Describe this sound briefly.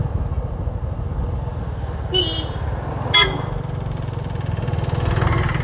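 Motorcycle engine running steadily under way.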